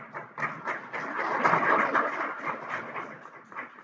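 Audience noise in a meeting room: a dense clatter of many small sounds that builds for about two seconds and then fades.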